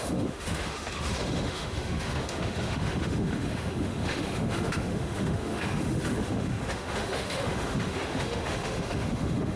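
A loaded freight train rolling past: centerbeam lumber flatcars and boxcars, their steel wheels rumbling steadily on the rails. Sharp metallic clicks and clanks come through now and then.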